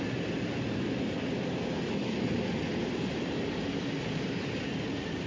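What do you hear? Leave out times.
Long freight train of cement hopper wagons rolling past, a loud, continuous rumble of steel wheels on rails.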